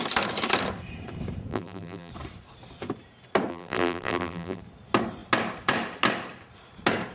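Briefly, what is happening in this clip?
Sharp wooden knocking as cedar ribs are driven into a birch bark canoe.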